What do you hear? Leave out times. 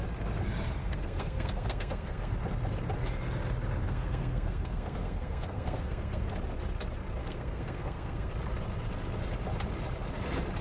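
Land Rover Defender 90's 300Tdi diesel engine running steadily while driving, heard from inside the cab. Frequent small knocks and rattles come from the vehicle over the rough, rutted track.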